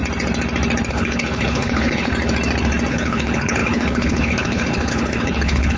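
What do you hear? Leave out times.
Small fishing boat's engine running steadily under way, a constant even drone.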